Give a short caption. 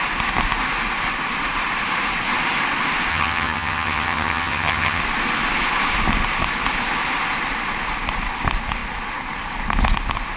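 Wind rushing over the microphone of a bike-mounted GoPro and a bicycle rattling over a gravel road on a fast descent.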